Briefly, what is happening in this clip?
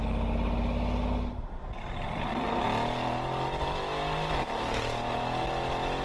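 Mercedes-AMG G63 twin-turbo V8 through a full Quicksilver exhaust, pulling hard: the revs climb again and again with a drop at each gear change.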